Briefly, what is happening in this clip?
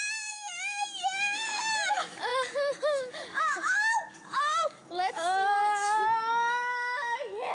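A girl singing wordless, very high notes in a shrill, wavering voice, sliding up and down.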